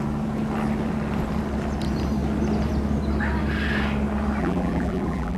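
A steady low mechanical hum with a held tone, and faint bird calls about three and a half seconds in.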